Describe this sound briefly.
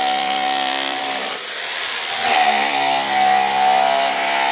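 Power tool running with a steady whine over a harsh hiss.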